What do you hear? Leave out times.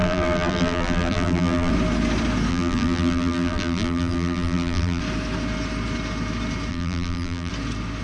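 Tractor engine running as it pulls a pneumatic precision seed drill sowing maize across the field, with a steady whine over the engine noise. It is loudest as it passes close by.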